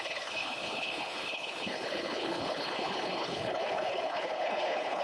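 Cordless drill spinning a carbide burr in the radiator mounting hole of a steel frame rail, grinding the hole out into a slot. A steady grinding whir with no let-up.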